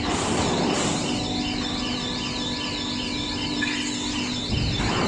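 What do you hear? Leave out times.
Factory machinery noise from a plywood hot press line and its automatic veneer loader.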